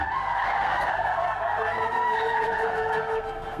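Several men cheering and laughing, with long drawn-out shouts that waver in pitch.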